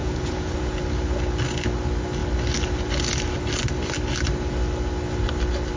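A hamster nibbling a crisp lettuce leaf: faint, quick crunches and crackles, thickest from about two to four and a half seconds in, then sparser.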